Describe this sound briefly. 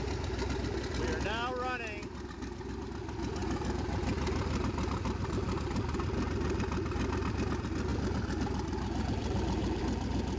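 Banks twin-turbocharged hot rod engine running steadily.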